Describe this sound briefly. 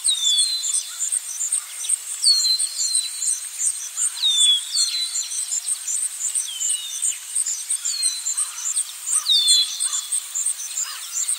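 Ambient forest soundscape: insects trill steadily in a high, rapidly pulsing drone.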